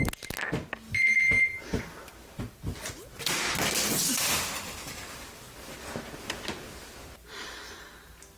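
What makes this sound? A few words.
phone alarm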